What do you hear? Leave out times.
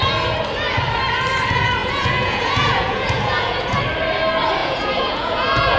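Indoor volleyball play: the ball being served and struck, with players calling out and spectators talking.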